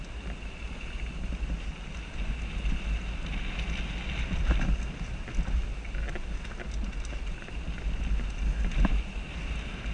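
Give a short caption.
Wind buffeting a helmet-mounted GoPro in its housing during a mountain-bike ride, with a rumble that swells and fades and the small rattles of the bike over rough trail.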